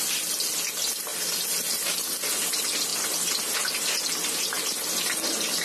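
Sliced red onions frying in hot oil in a large aluminium kadai, a steady, loud sizzle as handfuls are dropped in.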